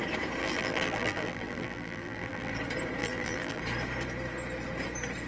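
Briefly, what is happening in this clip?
Heavy earthmoving machinery's diesel engine running steadily under work.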